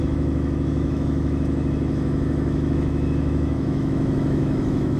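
Semi truck's diesel engine running steadily while pulling a loaded trailer, heard from inside the cab as a loud, deep drone. About four seconds in the lowest rumble changes character.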